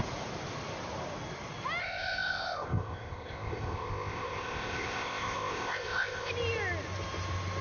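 A steady hiss of wind over a field of tall grass, with a low hum beneath it. A voice calls out twice through it: once about one and a half seconds in, held for about a second, and again around five and a half seconds in.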